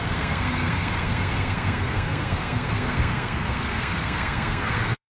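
Steady low rumble of road and tyre noise heard from inside a vehicle's cabin while driving on a snow-covered highway, cutting off suddenly about four and a half seconds in.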